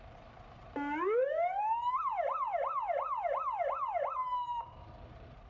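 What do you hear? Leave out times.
Fire engine's siren sounding through its roof loudspeaker.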